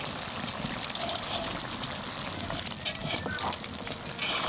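Chicken sizzling in an aluminium cooking pot, then a metal spatula stirring it from about three seconds in, clicking and scraping against the pot.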